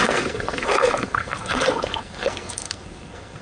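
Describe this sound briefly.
A greyhound wading in shallow pond water: its legs slosh and splash.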